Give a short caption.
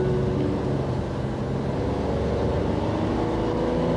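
Cabin sound of a Hyundai Casper's naturally aspirated 1.0-litre three-cylinder engine pulling the car gently up through city speeds, with a steady low drone over road noise.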